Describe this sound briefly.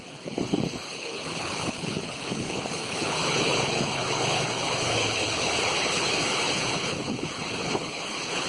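Cyclone-force wind blowing through coconut palms and buffeting the microphone in a loud, steady rush.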